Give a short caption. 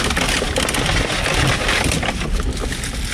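Paper take-out bag rustling and plastic food containers and wrappers crinkling as they are handled, an irregular run of rustles and light clicks.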